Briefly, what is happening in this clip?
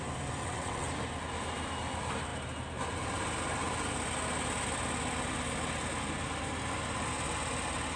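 Crawler bulldozer's diesel engine running under load with its tracks clattering as it pushes and spreads soil.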